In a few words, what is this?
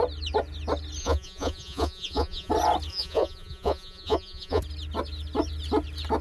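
hen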